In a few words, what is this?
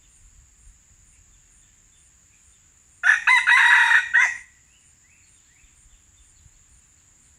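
rooster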